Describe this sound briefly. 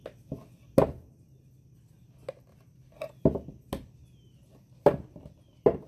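Wooden boards of a small planter box being handled and fitted together: about a dozen sharp wooden knocks at irregular intervals, with no drill running.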